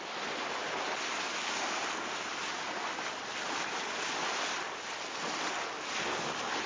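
Steady rush of sea water along the bow of a boat under way, mixed with wind noise on the microphone.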